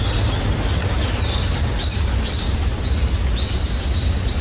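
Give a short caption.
A steady, high-pitched insect trill, with birds chirping on and off beneath it and a low background rumble.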